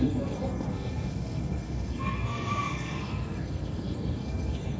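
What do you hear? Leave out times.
A flock of young chickens clucking and chirping.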